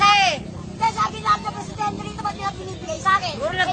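Loud, excited speech from a man, with other voices around him; the pitch swoops up and down at the start and again near the end.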